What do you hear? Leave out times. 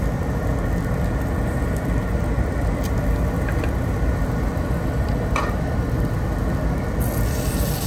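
Food sizzling steadily on a tabletop barbecue grill, with scattered light clicks of utensils.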